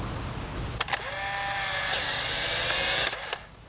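Instant film camera firing: a double shutter click about a second in, then its motor whirring steadily for about two seconds as it drives the print out, ending with a click.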